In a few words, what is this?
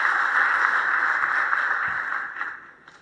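applause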